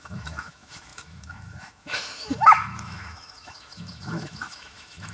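Dogs growling in short low bouts while tugging at a stick between their jaws, with one short sharp bark about two and a half seconds in.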